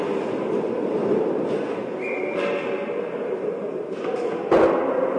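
Ice hockey play heard from beside the goal: skate blades scraping on the ice over a steady rink rumble, with one loud sharp knock near the end.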